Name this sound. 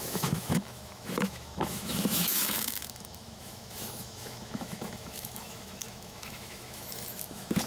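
fertilizer spreader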